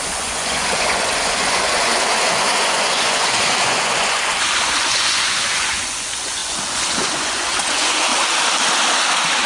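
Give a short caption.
Small sea waves breaking and washing up a sand-and-pebble beach.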